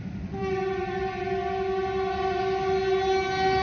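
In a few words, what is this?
freight train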